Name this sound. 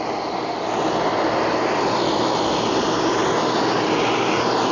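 engine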